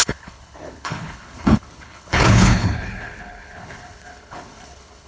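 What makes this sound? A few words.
power tool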